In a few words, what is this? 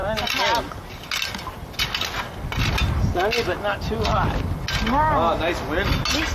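shovel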